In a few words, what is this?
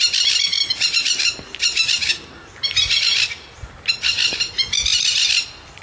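lapwing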